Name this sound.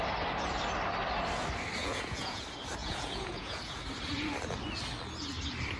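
train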